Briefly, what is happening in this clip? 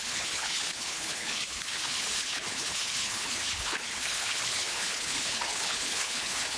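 Rushing water from a waterfall and its stream: a loud, steady hiss.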